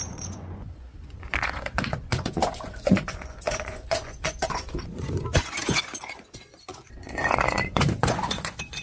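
Liquid-filled glass bottles smashing on stone steps, with the drink splashing out. There are several separate smashes, each a sharp crash of breaking glass followed by the tinkle of shards.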